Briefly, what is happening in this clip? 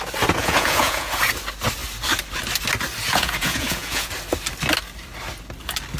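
Cardboard pizza box being handled and opened.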